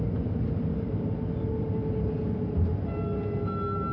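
Scomi/MTrans KL Monorail two-car train running, heard from inside the car: a steady rumble with a motor whine that slowly falls in pitch. A high steady tone joins about three seconds in.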